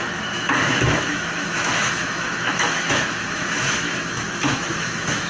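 Scattered knocks and clatters of things being handled, set down or shut, the loudest two close together about a second in.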